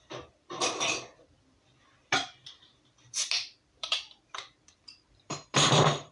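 Cutlery and metal clattering and clinking as a bottle opener is hunted out and then worked on a glass bottle's cap, in a series of short separate clinks with a louder clatter near the end.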